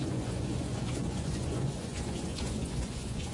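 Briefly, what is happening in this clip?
Steady rain falling, with scattered drips striking nearby surfaces as sharp ticks.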